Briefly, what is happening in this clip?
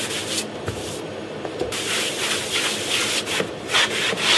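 X-Carve CNC router spindle with an up-spiral bit running and surfacing oak end grain.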